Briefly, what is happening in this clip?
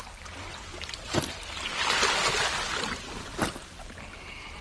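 Small waves washing and splashing over seaweed-covered rocks at the water's edge, over a steady low rumble.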